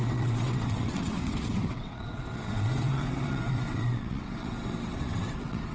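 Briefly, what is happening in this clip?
Large wheel loader's diesel engine running hard and revving up and down repeatedly as its raised bucket is dropped onto a minivan, with sharp crunching impacts as the car is crushed.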